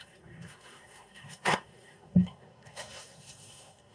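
A man hiccuping about one and a half seconds in, the hiccups brought on by eating super-hot pepper sauce, then soft paper towel rustling as he wipes his mouth.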